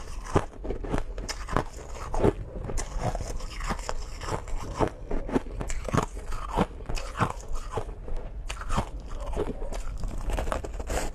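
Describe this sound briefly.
Frosty, crumbly ice chunks being bitten and chewed close to the mouth.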